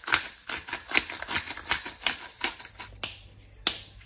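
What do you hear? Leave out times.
Pepper grinder being twisted to grind black pepper.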